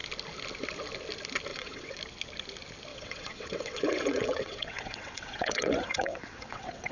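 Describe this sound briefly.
Underwater sound through a waterproof camera housing: muffled water movement and bubbling, with scattered clicks and knocks. A few louder swishes stand out.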